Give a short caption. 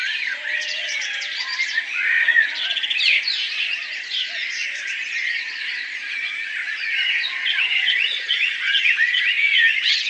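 A dense chorus of many small birds chirping and twittering at once, a steady wash of short overlapping high calls with no pause.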